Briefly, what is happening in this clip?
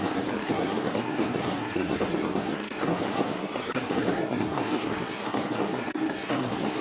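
Fireworks display.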